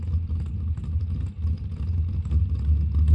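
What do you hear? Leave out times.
Engine sound opening a psy-trance track: a steady low engine rumble.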